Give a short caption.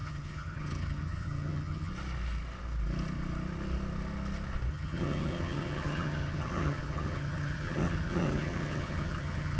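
Dirt bike engine running under riding load, its note rising and falling with the throttle, with clattering from the bike over the rough dirt track.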